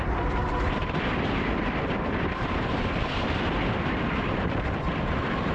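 Wind rushing and buffeting over the microphone of a moving electric bike, with a thin steady whine that rises slightly in pitch.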